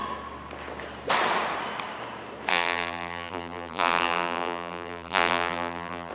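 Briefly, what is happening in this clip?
Badminton rackets hitting a shuttlecock in a fast doubles rally.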